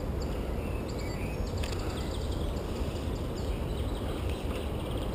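Steady outdoor background noise with a low rumble, probably light wind on the microphone, and faint birds chirping at intervals.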